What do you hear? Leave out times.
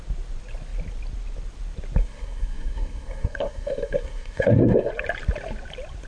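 Muffled underwater sound through a camera's waterproof housing: water moving around the camera.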